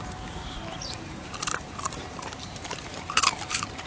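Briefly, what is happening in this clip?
A dog chewing and crunching close to the microphone.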